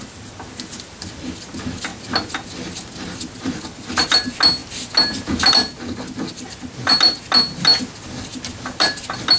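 Sharp metallic clinks and clicks of steel on steel as a threaded steel part is worked by hand into a tight internal thread in a workpiece held in a lathe chuck. The clinks come in small clusters, mostly in the second half, each with a short high ring. The fit is still snug, close to zero clearance.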